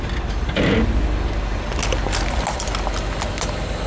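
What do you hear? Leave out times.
Car rolling slowly over asphalt toward the microphone, engine running low, with scattered sharp clicks and cracks from under the tyres.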